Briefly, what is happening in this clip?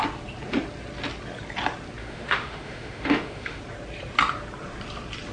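Crushed ice being crunched between the teeth.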